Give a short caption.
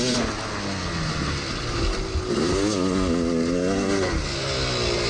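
Yamaha YZ250 single-cylinder two-stroke dirt bike engine being ridden hard, its pitch rising and falling over and over as the throttle is opened and closed through the trail's turns and shifts.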